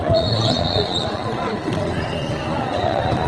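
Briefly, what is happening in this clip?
Indoor volleyball game in a large, echoing hall: players shouting and calling during a rally, the ball being struck and bouncing, over a background of crowd chatter.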